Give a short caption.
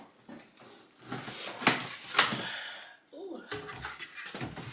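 Kitchen cabinet doors being opened and shut, with rummaging among the things inside, in a search for aluminium foil. There are four sharp knocks.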